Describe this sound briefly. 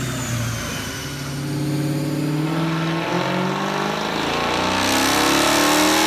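A 2013 Chrysler 300 SRT8's 6.4-litre 392 Hemi V8, breathing through a K&N cold-air intake and an SLP Loudmouth cat-back exhaust, running under load on a chassis dyno. The revs climb slowly.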